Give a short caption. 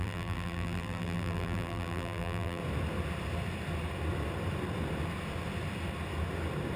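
Rushing wind buffeting a helmet-mounted camera's microphone during a wingsuit flight.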